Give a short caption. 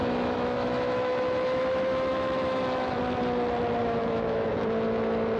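Sportbike engine at speed, heard from on board.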